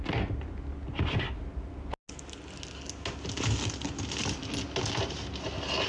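Leather handbags being handled and set on a wooden shelf: a series of short rustles and light knocks from bag bodies, straps and fittings, with a brief break about two seconds in.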